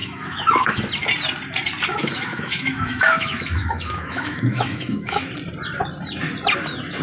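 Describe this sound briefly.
Chickens clucking now and then.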